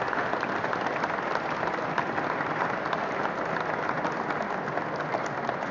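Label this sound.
applause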